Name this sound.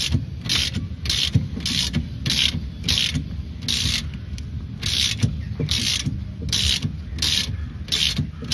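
ratchet wrench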